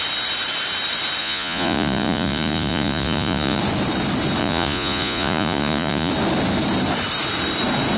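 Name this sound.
jet engine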